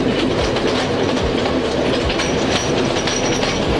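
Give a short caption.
Ella Odyssey passenger train running along the line.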